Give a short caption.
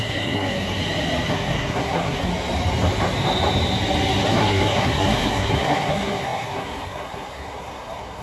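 Electric multiple-unit passenger train passing close by at speed, with steady high tones over the rush and rattle of its wheels.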